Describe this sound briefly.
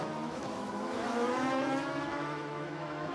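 High-revving road-racing motorcycle engines coming through at race speed.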